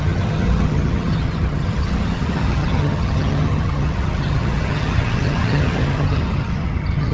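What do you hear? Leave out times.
Steady street traffic noise with a low rumble.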